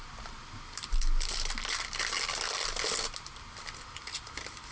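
Foil trading-card pack wrapper crinkling and tearing as it is opened by hand, with a dull bump about a second in. The crackling is densest for about two seconds, then gives way to fainter handling rustles.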